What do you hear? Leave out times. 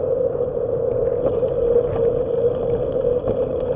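Steady riding noise picked up by a bike-mounted camera on a moving bicycle.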